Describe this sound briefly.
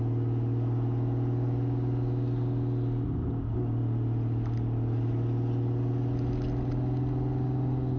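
Toyota 2JZ straight-six with a single turbo, pulling under gentle throttle, its note climbing slowly through each gear. The revs drop back at four gear changes.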